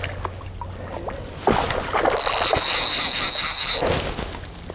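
Water splashing and sloshing for about two seconds, starting a couple of seconds in, over a low steady hum.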